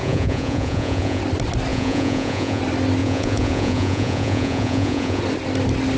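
Steady machine hum, with three pairs of short, sharp clicks spaced about two seconds apart.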